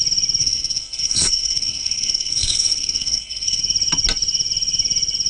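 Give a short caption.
Night chorus of crickets trilling steadily in two high pitches, with a few sharp clicks and knocks of objects being handled.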